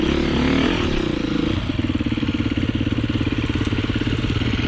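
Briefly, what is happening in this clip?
Enduro dirt bike engine heard from on board, running at low speed over rough grassy ground, its revs rising and falling in three swells.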